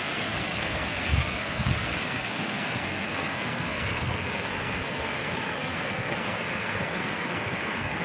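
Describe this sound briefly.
Steady rush of water from a waterfall and a swollen, muddy river pouring over rocks.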